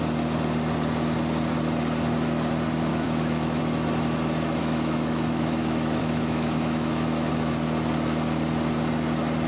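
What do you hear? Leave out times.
Van's RV-6 light aircraft's piston engine and propeller droning steadily in cruise, heard from inside the cockpit over a constant hiss.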